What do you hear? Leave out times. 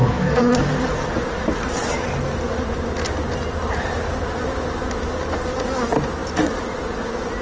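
Honeybee colony humming steadily around an opened hive, many bees in flight.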